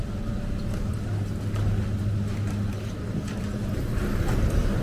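Detachable gondola station machinery running with a steady low hum while cabins roll through on the station rail, with faint clicks. It grows louder near the end as a cabin comes through toward the station exit.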